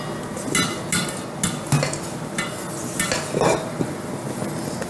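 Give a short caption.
A spatula folding chocolate sponge batter in a stainless steel mixing bowl: faint scraping with scattered light knocks and clinks of the spatula against the metal bowl.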